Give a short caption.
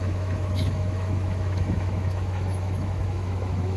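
Heavy construction machine's diesel engine running steadily with a low drone, over it a whine that slowly shifts up and down in pitch.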